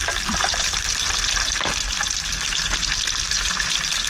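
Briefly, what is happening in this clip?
An egg frying in oil in a small frying pan over a wood-burning box stove, sizzling steadily, with scattered clicks and scrapes as a spatula works in the pan.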